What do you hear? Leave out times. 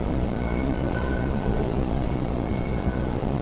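Hong Kong Light Rail Phase 5 two-car light rail train running slowly past along the platform as it pulls in, a steady low rumble.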